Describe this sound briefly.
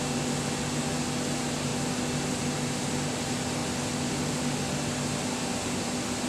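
BK37-8ZG screw air compressor running: a steady whir with a constant hum.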